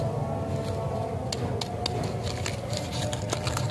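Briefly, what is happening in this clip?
Paper candy wrapper being torn open and unwrapped by hand: irregular sharp crinkles and crackles scattered throughout.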